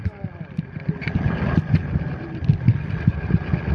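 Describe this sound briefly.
Kick scooter wheels rumbling over concrete.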